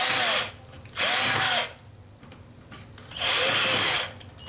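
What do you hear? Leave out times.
Cordless drill driving screws into a Kydex holster in five short whining bursts.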